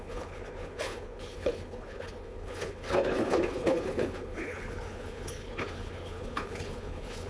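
Chainsaw clutch parts and the saw body being handled on a workbench: scattered metal clicks and knocks, with a louder stretch of rubbing and clattering about two and a half to three and a half seconds in. A steady low hum runs underneath.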